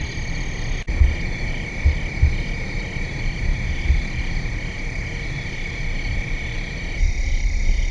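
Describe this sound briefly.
Evening chorus of crickets and other insects.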